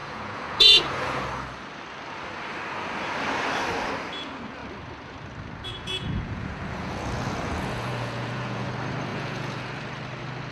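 Street traffic ambience with a steady noisy rumble. A short, loud horn-like toot sounds about half a second in, and a few shorter toots follow around the middle.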